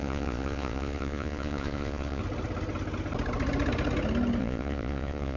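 New Holland tractor's diesel engine idling with a steady, fast chug, a little louder for about a second in the middle.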